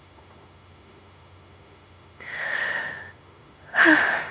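A woman breathing out audibly twice in a quiet room: a soft breath about two seconds in, and a louder, shorter one near the end.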